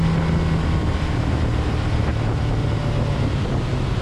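Yamaha 150 outboard motor running at high speed, pushing a small houseboat on plane, with wind and water rushing past. The engine note shifts about a second in.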